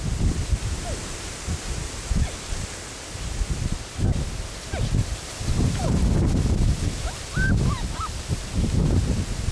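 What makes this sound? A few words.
wind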